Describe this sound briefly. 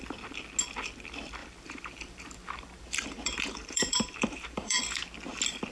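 Close-miked eating of spicy jjajang Buldak noodles: chewing and slurping.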